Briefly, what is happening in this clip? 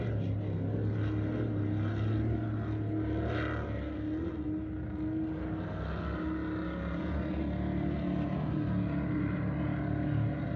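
Racing powerboat engines droning across the water, several engines at once, their pitch shifting slightly as the boats run the course.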